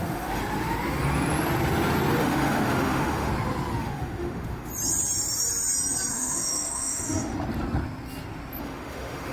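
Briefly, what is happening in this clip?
Garbage truck running.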